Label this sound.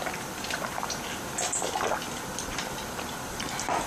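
clicks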